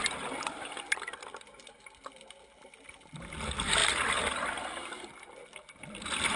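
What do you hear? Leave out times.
Scuba diver's regulator breathing heard underwater.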